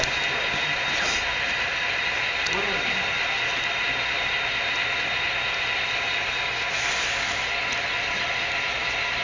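Model trains running on the layout: a steady, loud mechanical running noise with a constant hum, as the locomotives roll around the curve. Faint talk is underneath.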